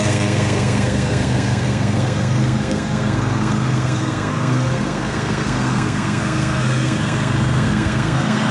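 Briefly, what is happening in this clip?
Stand-on zero-turn lawn mower engine running steadily.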